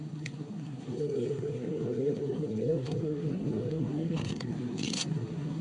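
Airbus A330 cabin noise while the airliner taxis: a steady low engine and rolling rumble that grows louder a little over half a second in, with a steady hum joining it for about three seconds. Two brief sharp noises come about halfway through.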